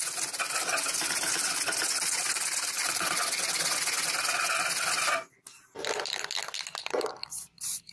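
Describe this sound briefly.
Angle grinder grinding down the cast brass guard of a chopper.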